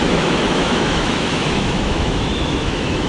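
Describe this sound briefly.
Ocean surf breaking and washing up a sandy beach, with wind buffeting the microphone as a steady low rumble.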